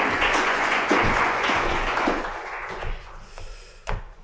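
Audience applauding, dying away about three seconds in, followed by a single light knock near the end.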